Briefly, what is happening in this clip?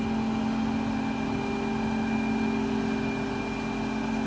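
Volvo EC300 excavator's diesel engine and hydraulics running steadily, with a thin high whine over the engine tone, while the cab is raised and tilted on its hydraulic arm.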